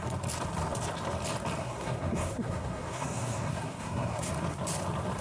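Wheels of a rolling suitcase grinding over gravel, with footsteps crunching on the stones.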